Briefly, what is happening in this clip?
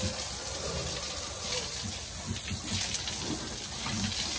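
Garden hose spraying water onto the concrete floor and walls of a pigsty as it is washed out.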